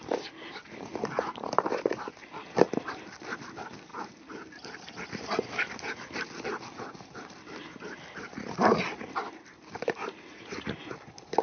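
Husky-type dog making short, irregular vocal sounds as it runs about on grass, loudest about a quarter and three-quarters of the way through.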